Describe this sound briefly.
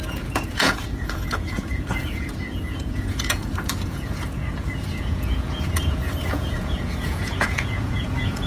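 Small plastic clicks and rattles of a wiring connector being worked off a Yamaha Sniper 150's stock ECU.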